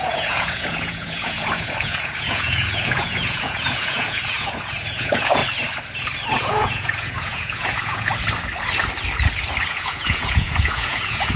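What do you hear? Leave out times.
Muscovy ducks splashing and paddling in a shallow muddy puddle, the water trickling and sloshing, with clucking calls of barnyard fowl.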